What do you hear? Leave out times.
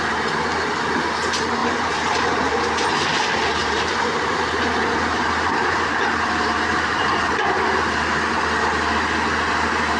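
Hyundai crawler excavator's diesel engine running steadily as it digs and loads a dump truck, with scattered clanks and knocks of the bucket and rock.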